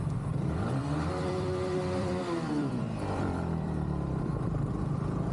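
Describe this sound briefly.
Yamaha MT-15 motorcycle's single-cylinder engine on the move. Over steady road noise.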